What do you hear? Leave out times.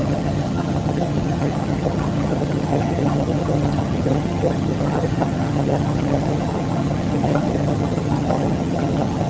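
Aquarium pump running with a steady low hum, over a constant bubbling, trickling water sound.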